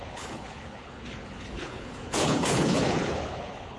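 A single rifle shot from an AR-15 firing 5.56 ammunition, about two seconds in, echoing and dying away over a second or so in the indoor range.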